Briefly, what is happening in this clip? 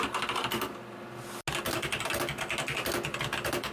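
Typing on mechanical keyboards.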